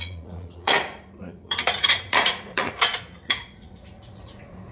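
Metal cutlery clinking and knocking against plates and dishes during a meal: one sharp clatter about a second in, then a run of quicker clinks over the next couple of seconds, over a low steady room hum.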